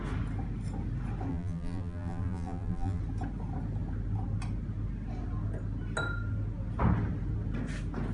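Glass stirring rod clinking against a glass beaker while sodium acetate is stirred into water: light, irregular ticks throughout, with one clear ringing clink about five and a half seconds in and a couple of duller knocks soon after.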